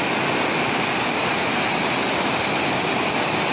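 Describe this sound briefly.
Waterfall rushing steadily: an even hiss of falling water that never changes in level.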